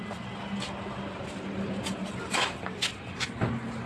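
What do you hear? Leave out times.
Steady low mechanical hum, with a few sharp knocks as the plywood wardrobe carcass is moved on the concrete floor.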